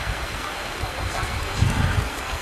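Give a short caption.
Wind buffeting the microphone in uneven low rumbling gusts, over a steady rushing hiss.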